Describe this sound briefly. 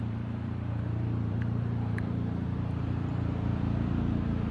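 Airbus H225M military helicopter approaching overhead: a steady rotor and turbine drone that grows steadily louder.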